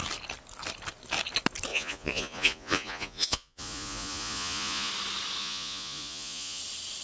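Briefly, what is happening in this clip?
Crinkling and clicking as a paper cutout soda can is handled and its tab worked.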